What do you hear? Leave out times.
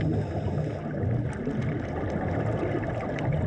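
Scuba regulator breathing heard underwater.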